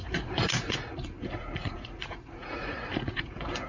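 Dull scissors snipping and chewing at the packing banding strapped around a box: scattered sharp clicks and crunches, the loudest about three-quarters of a second in and another near the end.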